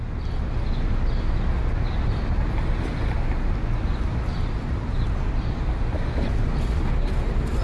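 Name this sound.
outdoor ambience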